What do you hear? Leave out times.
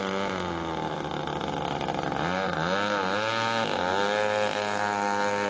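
A 21.2 cc Echo string-trimmer two-stroke engine with a 3/4-inch straight pipe, driving a homemade RC boat: a steady buzzing note whose pitch dips and climbs back several times.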